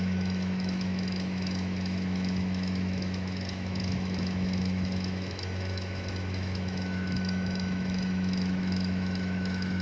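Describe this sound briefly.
Steady low electrical hum with a faint hiss over it, unchanging throughout.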